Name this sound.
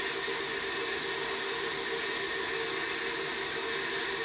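flowbench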